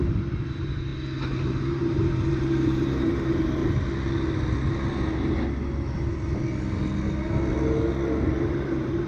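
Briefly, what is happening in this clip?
John Deere 1025R subcompact tractor's three-cylinder diesel engine running steadily.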